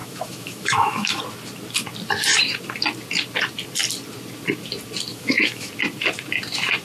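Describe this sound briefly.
Close-miked mouth sounds of a person chewing and eating shrimp angel-hair pasta: many short, irregular clicks.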